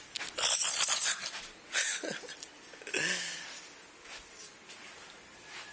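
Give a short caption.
Several short snorts and sniffs from a Yorkshire terrier puppy, with rustling from the phone being moved about.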